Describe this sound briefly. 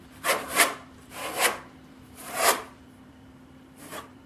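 Trowel scraping as mastic adhesive is spread along a wall corner.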